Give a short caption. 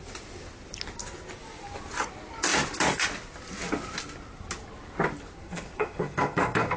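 Hands working in a glass terrarium tank with coconut coir substrate.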